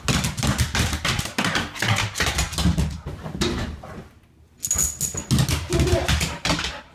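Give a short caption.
A pit bull-type dog digging and scratching at its cushioned dog bed and blanket: quick runs of scratching and rustling, a short pause.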